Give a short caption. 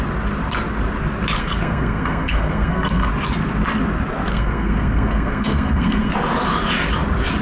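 Close-miked chewing of a mouthful of chicken samosa with the mouth closed.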